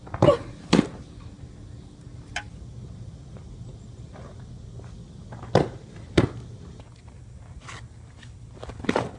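Three softball pitches, each heard as a pair of sharp smacks about half a second apart, one of them the ball hitting the catcher's leather mitt.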